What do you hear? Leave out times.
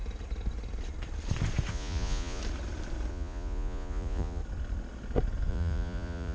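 Distant paramotor engine droning overhead, a thin steady tone that sinks slowly in pitch, under a gusty low rumble of wind on the microphone.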